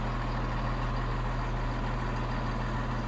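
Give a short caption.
Diesel engines of a Class 170 Turbostar multiple unit idling while the train stands at the platform.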